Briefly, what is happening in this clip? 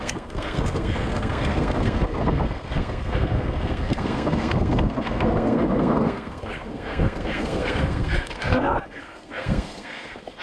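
Wind buffeting the microphone of a mountain bike's point-of-view camera and tyres rolling over a dirt singletrack on a fast descent.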